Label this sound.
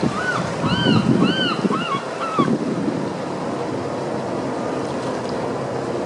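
bird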